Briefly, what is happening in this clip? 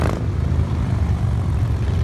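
A long line of motorcycles riding past one after another, their engines running together in a continuous deep rumble.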